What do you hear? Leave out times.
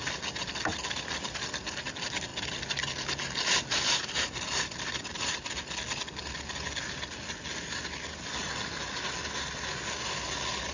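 Steady hiss of a portable butane camp stove burning under a pot of steaming water.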